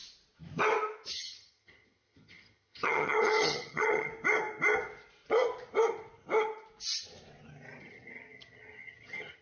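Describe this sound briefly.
Dog barking in response to a doorbell: a few separate barks.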